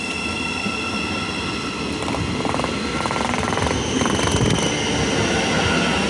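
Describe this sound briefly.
Thameslink Class 700 electric multiple unit standing at the platform, its electrical equipment giving a steady whine of several high tones over a low rumble.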